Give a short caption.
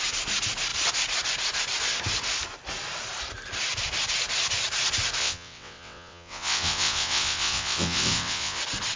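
Sanding sponge rubbed by hand back and forth over a white-primed, black-glazed oak cabinet door: a dry, scratchy sanding sound in long runs with a few short pauses. The sanding takes the surface whiter while the black glaze stays dark in the open oak grain.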